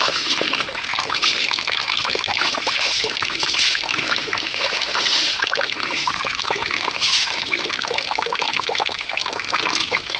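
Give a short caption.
Heavy rain mixed with hail, a dense, steady patter of countless small impacts with the sound of water running.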